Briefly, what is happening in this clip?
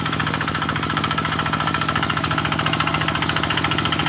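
Single-cylinder diesel engine of a two-wheel hand tractor running steadily under load while it ploughs a flooded rice paddy.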